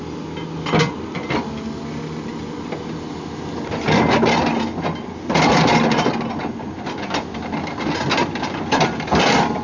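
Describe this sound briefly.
Hydraulic excavator running steadily, with irregular knocks and clatters as its steel bucket moves and strikes earth and stones, some in quick clusters.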